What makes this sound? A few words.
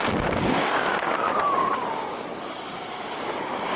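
wind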